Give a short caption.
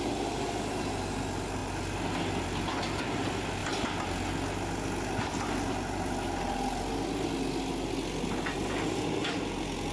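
Hitachi EX120-5 hydraulic excavator's diesel engine running steadily, with a few faint clicks and knocks scattered through it.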